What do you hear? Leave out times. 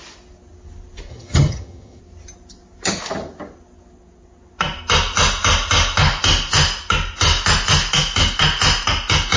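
Hammer tapping a pool booster pump motor's tail housing down over its shaft bearing. A few separate knocks come first.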